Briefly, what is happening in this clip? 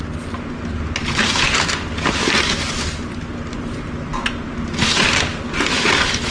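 Granulated sugar scooped from its bag with a measuring cup and poured into a pot of vinegar, cup after cup.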